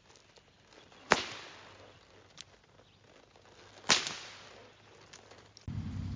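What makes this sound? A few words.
whip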